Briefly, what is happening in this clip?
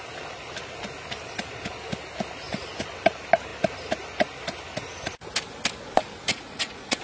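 Wooden pestle pounding spices in a mortar.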